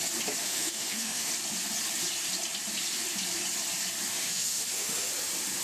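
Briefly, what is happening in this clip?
Kitchen faucet running steadily into a stainless steel sink. The water pours through a plastic sprouter cup of seeds and drains out of its bottom, rinsing the seeds.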